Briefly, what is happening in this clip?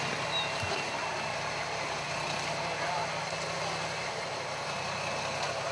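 Modified Toyota FJ40 Land Cruiser's engine running steadily at low revs as the 4x4 crawls slowly forward over creek rocks.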